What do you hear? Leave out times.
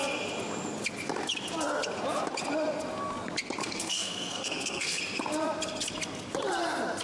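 A long tennis rally.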